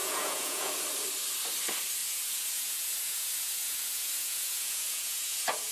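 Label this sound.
spray gun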